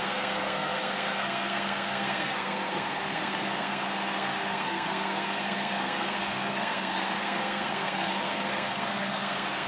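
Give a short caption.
Steady mechanical hum of a boom truck's diesel engine running at a constant speed to drive the hydraulic pump of its knuckle-boom crane.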